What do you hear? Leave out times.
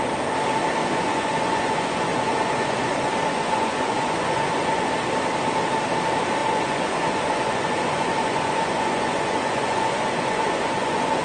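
Server cooling fans running, a steady whooshing hum with a constant high whine in it.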